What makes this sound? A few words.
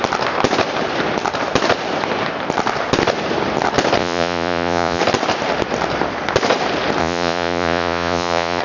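fireworks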